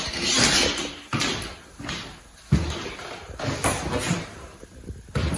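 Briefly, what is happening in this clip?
Footsteps on a bare hardwood floor in an empty room.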